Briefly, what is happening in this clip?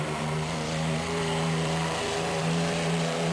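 Pulling tractor's engine at full throttle, held at high, steady revs as it drags the weight-transfer sled down the track.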